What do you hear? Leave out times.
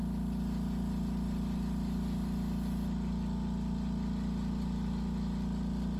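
A 'silent' airbrush compressor running with a steady hum: not perfectly silent, but silent enough.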